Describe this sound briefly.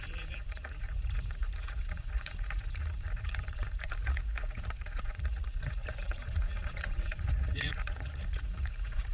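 Kayak paddling: paddle blades dipping and splashing in calm lake water, with scattered sharp ticks.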